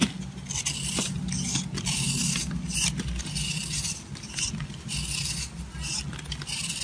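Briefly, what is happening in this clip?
Small knife carving thin curls off a block of dry, powdery soap: a quick run of crisp, crunchy scrapes, one stroke after another, as the soap shaves and crumbles.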